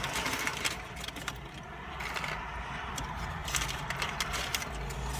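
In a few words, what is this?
food packaging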